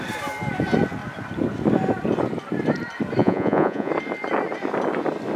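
Overlapping chatter of several people talking, with no single clear voice.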